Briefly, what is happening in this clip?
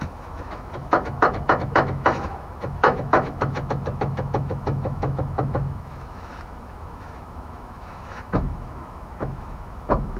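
Hammer blows on a Dayton spoke wheel and its clamp ring, beating the ring loose.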